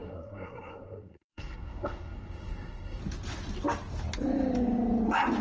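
A ragdoll cat meows once, about a second long. After a break, a dog starts a low, drawn-out vocalization about four and a half seconds in, with a sharp click shortly after.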